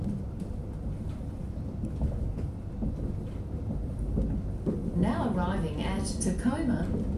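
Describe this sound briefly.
Low, steady rumble of an Alstom X'Trapolis electric suburban train heard from inside while running.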